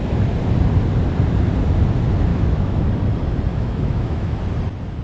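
Steady rushing noise of wind buffeting the microphone over the flow of water pouring through the dam, easing slightly near the end.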